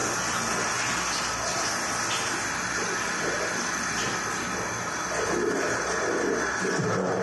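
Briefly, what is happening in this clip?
Tap water running steadily into a ceramic washbasin, turned on as the sound begins, with hair being washed under the stream.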